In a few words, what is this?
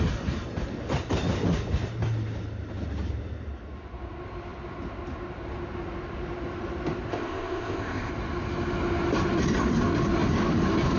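passenger train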